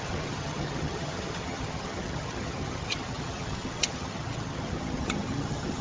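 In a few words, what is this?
outlet button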